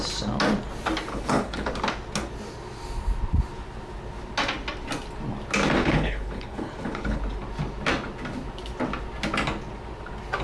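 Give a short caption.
The translucent plastic rear housing of an iMac G3 is slid and pressed onto the computer. It makes irregular clicks, knocks and scrapes of plastic on plastic as it is worked down to line up with its locating pins.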